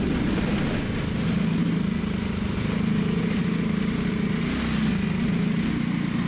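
Briggs & Stratton LO206 single-cylinder four-stroke kart engine running steadily without revving up, heard from on board the kart. Its carburettor main jet is clogged with debris, leaving it starved and down on power.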